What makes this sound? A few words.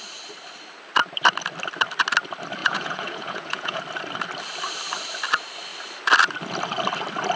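scuba bubbles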